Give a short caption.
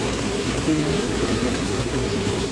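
A pan of pinakbet vegetables and meat sizzling steadily as it cooks, stirred with a wooden spatula. A steady low hum runs underneath.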